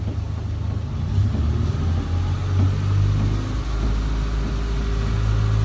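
Steady low mechanical hum, thickening a little from about one and a half seconds in.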